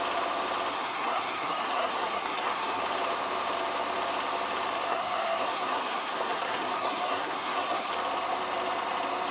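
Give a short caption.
Hotpoint Ultima WT960 front-loading washing machine on its 1600 rpm separate fast spin, the drum running steadily at high speed with a constant whine. The small load of trousers was not balanced before the spin, and the uploader calls it very unbalanced.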